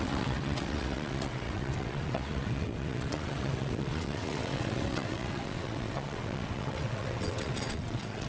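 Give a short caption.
Steady low rumble of street traffic, with scattered light clicks over it.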